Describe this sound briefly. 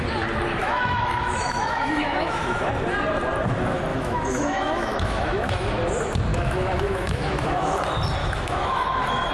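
Table tennis ball clicking back and forth between paddles and table in rallies, each hit a sharp tick, over continuous background chatter in a large hall.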